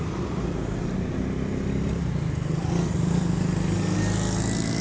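Motorcycle engine idling steadily, with road traffic passing close by; a vehicle going past makes it a little louder from about three seconds in.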